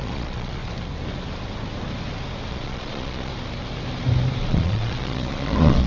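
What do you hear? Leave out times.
Car driving in heavy rain: a steady hiss of rain and road noise.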